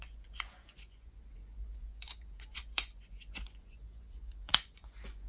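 Scattered light clicks and taps of handling a small slotted wooden box of angle readouts as the pieces are fitted into it and the box is set down, with one sharper knock about four and a half seconds in.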